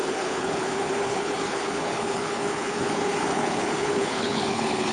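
An engine running steadily: a constant drone over a rushing noise, with no change in pitch.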